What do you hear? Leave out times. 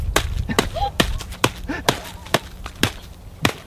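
A wooden stick striking a box of Otter Pops freezer pops and their plastic tubes on grass. It starts with five single hard blows spaced well apart.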